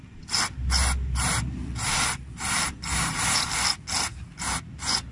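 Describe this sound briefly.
An aerosol can of contact cleaner hissing as it is sprayed through its red extension straw into the idle air control valve port.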